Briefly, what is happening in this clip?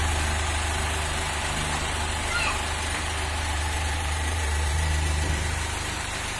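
Repaired Astron 18-inch stand fan running quietly, its motor giving a steady low hum over a soft rush of air, now fitted with a new shaft, bushing, spacer and capacitor.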